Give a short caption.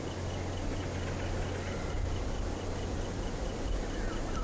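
Low steady rumble of a slow-moving train hauled by Class 5E1 electric locomotives, with an insect chirping in a steady rhythm over it.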